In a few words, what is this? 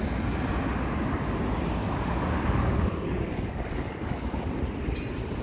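skateboard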